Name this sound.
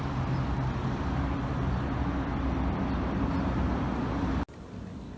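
car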